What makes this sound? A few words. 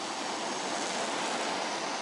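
gas torch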